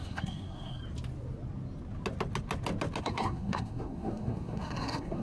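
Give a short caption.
Steel chisel pushed by hand, scraping and paring soft carving stone.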